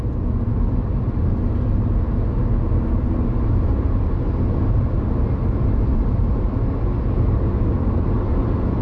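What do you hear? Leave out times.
Steady road and engine noise inside a moving car's cabin: a constant low rumble with an even hiss above it.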